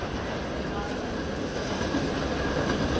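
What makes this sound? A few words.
streetcar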